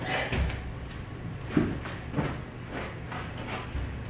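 Heavy, irregular footsteps thudding on a wooden floor as a man walks carrying a person on his back, several separate thumps a second or so apart.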